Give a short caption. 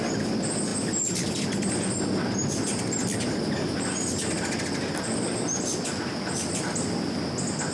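Hummingbirds hovering and darting at feeders, their wings humming, with short squeaky chip calls now and then. Behind them runs a steady, high insect drone.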